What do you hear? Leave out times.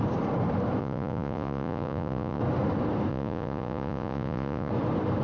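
Steady engine and tyre noise of a vehicle cruising along a paved highway, heard from inside the cabin, with a faint steady hum.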